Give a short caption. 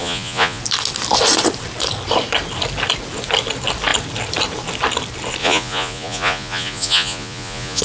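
Close-miked ASMR eating sounds: steady chewing and biting of saucy spicy chicken, with many sharp, irregular crunches and clicks.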